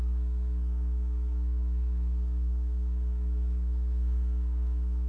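Steady low electrical hum, a mains buzz with several fainter, higher steady tones stacked above it and nothing else.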